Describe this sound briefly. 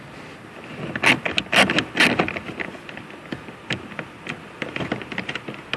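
Scattered, irregular clicks and light knocks of a small hand tool and plastic dash trim being worked loose.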